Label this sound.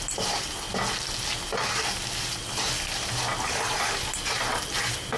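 stirring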